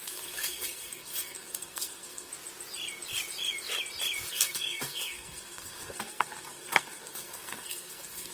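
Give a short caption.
Water splashes and small knocks as a plastic bucket is worked in a shallow ditch.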